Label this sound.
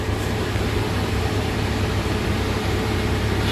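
ambient noise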